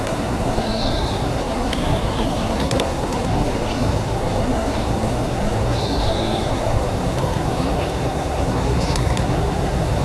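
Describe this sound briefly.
Small finches at tube seed feeders.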